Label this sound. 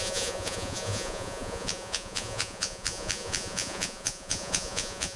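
clicks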